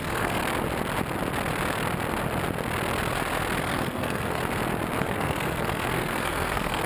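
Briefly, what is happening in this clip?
Steady rush of wind and propeller noise on an onboard camera's microphone as a FunCub RC plane flies, its electric motor driving the propeller just ahead of the camera.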